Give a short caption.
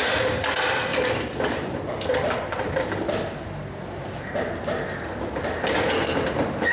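Mechanic's tools working on a car.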